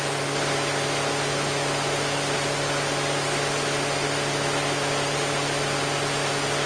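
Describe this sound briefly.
Tow boat's engine running at a steady cruising speed, an unchanging drone over a constant rushing noise.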